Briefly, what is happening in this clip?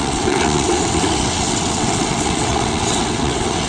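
Steady rumble of city street traffic.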